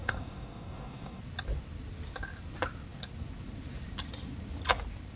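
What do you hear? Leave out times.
A scattering of faint, irregular clicks and taps.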